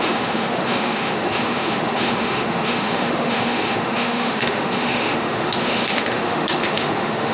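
Aerosol can of automotive primer spraying in short repeated hissing bursts, a little under two a second, which stop about five and a half seconds in. A few sharp ticks follow near the end.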